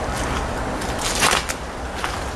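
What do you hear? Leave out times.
Footsteps on dry leaf litter and twigs.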